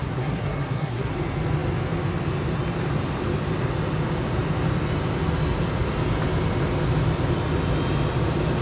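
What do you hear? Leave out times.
Cabin noise inside a McDonnell Douglas MD-90-30 airliner.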